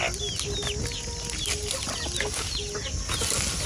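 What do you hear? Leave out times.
Dry grass burning over fresh groundnuts to roast them, crackling and popping with sharp snaps over a low rush of flame. Chickens cluck and high chirps repeat throughout.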